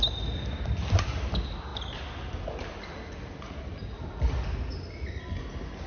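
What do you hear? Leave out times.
Badminton play on a hall court.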